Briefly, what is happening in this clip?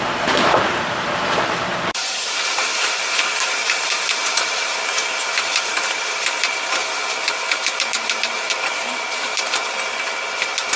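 Wooden spatula stirring and tossing rice in a nonstick pan, with irregular sharp clicks and knocks as it strikes the pan.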